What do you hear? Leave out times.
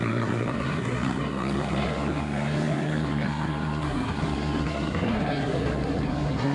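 Racing grass kart engine running hard, heard from on board the kart. Its pitch drops and climbs again several times as the kart slows for corners and speeds up along the straights.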